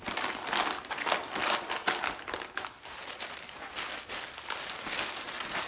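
Rustling and crinkling of a fabric backpack and clothes being handled and stuffed in while packing, in an irregular run of handling noises.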